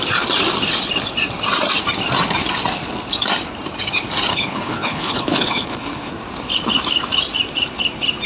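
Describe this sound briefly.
Rottweiler puppy tugging, shaking and dragging a strip of fabric over concrete in play: irregular flapping and scuffling noises with light paw steps.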